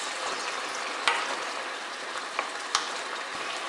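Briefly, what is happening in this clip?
Soy-sauce braising liquid bubbling and sizzling around baby potatoes in a pan as it reduces to a glaze. A wooden spatula stirs them, with about five sharp knocks against the potatoes and pan.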